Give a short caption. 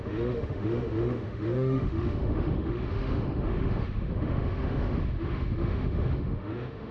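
Yamaha Zuma scooter's two-stroke engine, fitted with a Malossi 70cc cast big-bore kit and a Malossi flip pipe, revving up and down over and over as the throttle is worked while riding. Its pitch rises and falls in quick repeated surges.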